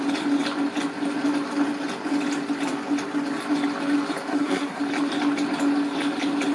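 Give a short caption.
A small motor running with a steady, unchanging hum over a faint hiss and scattered faint clicks.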